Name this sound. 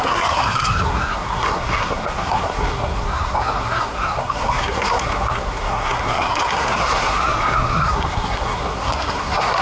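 wind and waves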